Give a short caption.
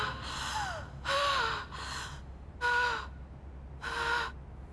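A terrified woman gasping.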